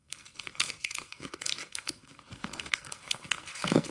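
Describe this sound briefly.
Cardboard packaging and paper being handled.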